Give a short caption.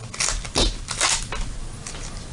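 A baseball card pack wrapper being torn open.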